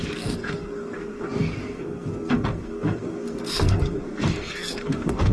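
Fishing reel being cranked against a heavy hooked fish, its gears clicking and grinding in irregular spurts. A faint steady hum runs underneath.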